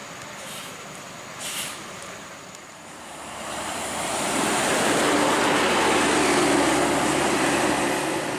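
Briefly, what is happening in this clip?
Heavy vehicle engine running and labouring at low speed, with its pitch rising and falling, and air-brake hisses.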